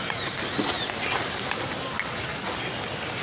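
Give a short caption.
A spatula scraping and tapping against a clay bowl as spice paste is scraped out, giving scattered sharp clicks.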